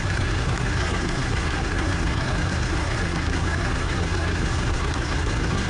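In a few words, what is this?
vehicle engine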